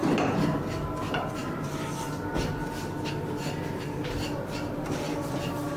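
Silicone spatula stirring semolina as it roasts in a little ghee in a nonstick kadai: a soft, repeated scraping and rustling of the grains against the pan. One stroke a little under half a second in is louder than the rest.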